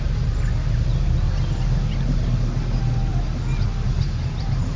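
A steady low rumble with faint, scattered bird chirps over it.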